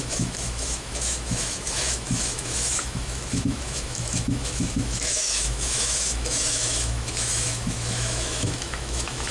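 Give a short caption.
Paintbrush bristles brushing paint onto a wooden chair in a run of short, scratchy strokes.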